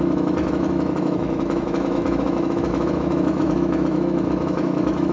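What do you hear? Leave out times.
An engine running steadily, an even drone with no breaks or changes in speed.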